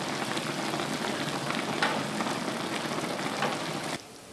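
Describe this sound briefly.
Pot of sukiyaki simmering uncovered on a gas burner.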